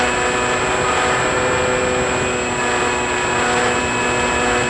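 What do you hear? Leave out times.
Model airplane's motor and propeller running steadily in flight, heard from a camera on the plane: a steady whine whose pitch shifts slightly now and then, over rushing wind.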